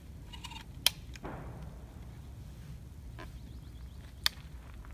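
A few short sharp clicks against a quiet background: a small one at the start, the loudest about half a second in and another about four seconds in.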